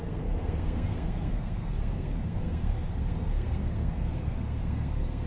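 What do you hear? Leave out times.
Volvo B10BLE single-deck bus heard from inside the saloon: the diesel engine drones steadily with a whine that glides up and down as it pulls.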